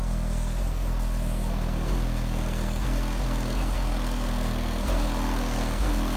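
Two Crossfire C7 15-inch subwoofers on a Crossfire C7 3k amplifier playing the bass line of a hip-hop track, heard from outside the car: loud, deep bass notes that change about once a second, with short sliding notes between them.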